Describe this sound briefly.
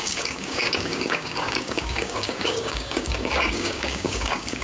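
Close-miked wet chewing and mouth sounds from eating sauce-glazed rotisserie chicken, with sticky squelches from the sauced meat handled in gloved hands; a steady run of small, sharp, wet clicks and crackles.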